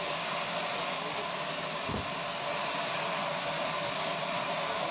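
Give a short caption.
GWR 2884-class 2-8-0 steam locomotive standing with steam hissing steadily, slowly getting a little louder.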